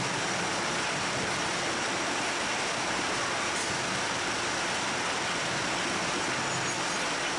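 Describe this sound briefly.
Vizier Systems citrus sizer running: steady noise from its roller-chain conveyors, with a faint steady high whine over it.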